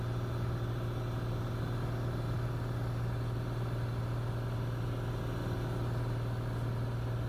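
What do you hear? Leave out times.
Single-engine propeller plane's engine and propeller, a loud steady drone in cruise heard inside the cabin.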